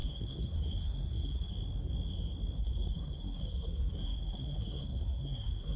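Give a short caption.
Crickets singing in a steady pulsing trill, over a low steady rumble.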